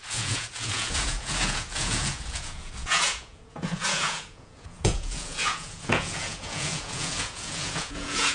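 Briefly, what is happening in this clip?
Drywall taping knives and a roller scraping and rubbing over drywall as joint compound is spread and skimmed on, in repeated strokes with short gaps.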